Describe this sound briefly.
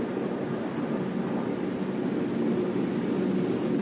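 Steady faint hiss with a low, even hum, unchanging throughout: the background noise of the broadcast's open audio line.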